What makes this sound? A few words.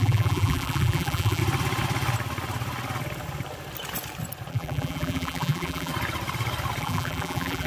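vehicle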